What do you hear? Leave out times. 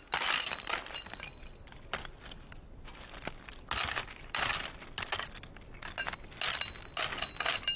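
Loose lava stones clinking and grating against one another as they are moved to cover a newly planted vine cutting, in irregular clusters of sharp, glassy knocks.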